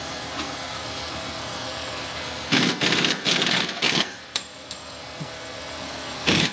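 Pneumatic impact wrench hammering on a bolt under the truck in short bursts: a run of bursts about two and a half seconds in, then more near the end, over a steady hum.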